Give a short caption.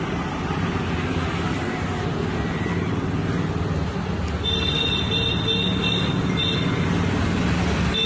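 Street traffic noise with voices in the background.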